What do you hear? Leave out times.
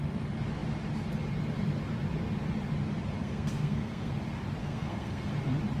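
Steady low machine hum with a few faint scattered clicks.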